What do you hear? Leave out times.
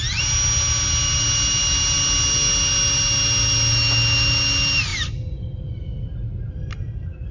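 Cordless drill running in two long runs.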